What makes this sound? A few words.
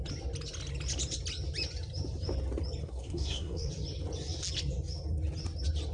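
budgie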